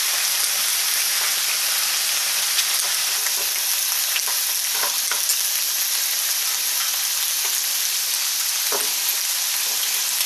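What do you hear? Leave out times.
Pork belly slices and kimchi sizzling steadily on a tabletop griddle plate.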